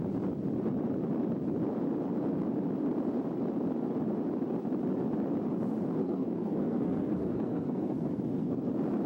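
A boat under way, making a steady low rushing noise, with wind buffeting the camcorder microphone.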